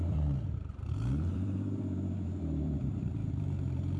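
Nissan Skyline R32's RB straight-six running through a newly fitted aftermarket exhaust, revved and let back down: the revs drop about half a second in, climb again after a second, hold, fall back near the end and begin to rise once more.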